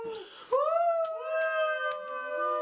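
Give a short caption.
A dog howling along with a person who is howling to it: a string of long, drawn-out howls that slide down in pitch, with the two voices overlapping at times.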